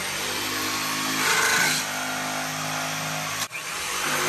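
Jigsaw cutting into a wooden frame, its motor running steadily, with a short break about three and a half seconds in before cutting resumes.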